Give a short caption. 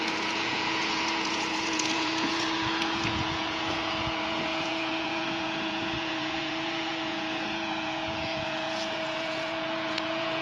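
Engine of a small 4x4 off-roader running at steady revs while it crawls over rough ground, an even, unchanging hum.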